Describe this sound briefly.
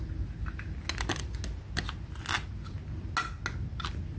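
Plastic toy fruit and vegetables being cut apart with a plastic toy knife: an irregular string of sharp plastic clicks and taps as the knife strikes and the pieces come apart, over a low steady rumble.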